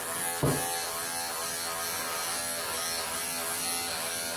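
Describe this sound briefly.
Electric pet clippers buzzing steadily as they shave a Persian cat's coat.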